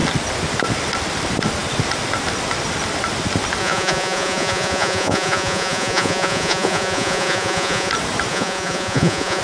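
Small metal silencer parts clinking and knocking against the bowl and each other as a hand stirs them in acetone: an uneven scatter of sharp clicks, the loudest about a second in and near four and five seconds in.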